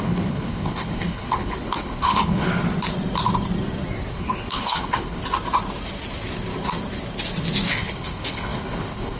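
Light, irregular clicks and taps of a thin screwdriver against the oil filter housing cap as the new gasket is worked into its groove to seat it properly, with small handling noises in between.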